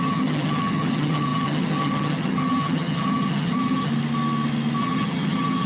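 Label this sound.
concrete truck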